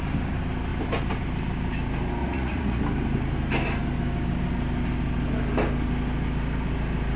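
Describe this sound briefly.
Ride-on street sweeper running steadily while its rotating side brush sweeps a concrete road: a constant low machine hum, with a few sharp clicks and ticks scattered through it.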